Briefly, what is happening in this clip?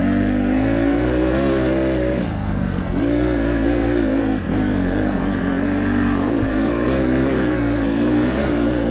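Honda CRF150R dirt bike's single-cylinder four-stroke engine running under load while ridden, its revs rising and falling over and over with the throttle.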